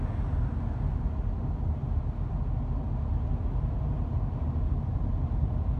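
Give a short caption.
Road and engine noise heard from inside a car cruising on a highway, a steady rumble.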